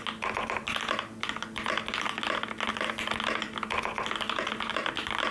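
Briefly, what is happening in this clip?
Fast, continuous typing on a KBD75v3.1 mechanical keyboard with lubed Gateron Red Ink linear switches, an aluminium plate and GMK doubleshot ABS keycaps: a dense stream of keystroke clacks, with a few brief pauses.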